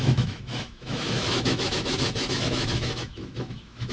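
Fine 400-grit sandpaper rubbed by hand around the wooden rim of a strip-built kayak's cockpit opening, in quick back-and-forth strokes. It pauses briefly about a second in and again near the end.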